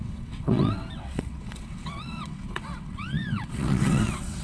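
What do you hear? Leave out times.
Newborn kittens mewing.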